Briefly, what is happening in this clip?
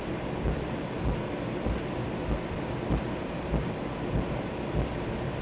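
Airbus A321-211 heard from inside the cabin while taxiing, its CFM56 engines at idle: a steady rumble and hiss.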